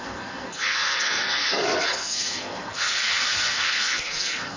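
Robot-arm laser cutting head hissing at the nozzle as it cuts a pressed sheet-metal part. The hiss comes in three bursts with short pauses between them, the first starting about half a second in.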